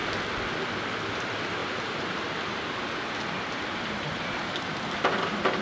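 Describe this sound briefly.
Steady rain falling on a street and pavement, an even hiss.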